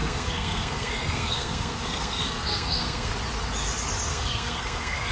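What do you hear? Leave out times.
Steady heavy rain falling.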